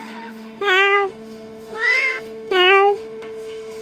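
Orange tabby cat meowing: a faint short meow at the very start, then three loud meows about a second apart, the middle one rising in pitch. A steady electrical hum runs underneath.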